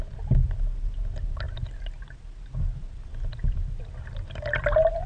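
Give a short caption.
Water gurgling and sloshing around a submerged, housed action camera under a moving kayak, heard muffled as through the housing over a steady low rumble.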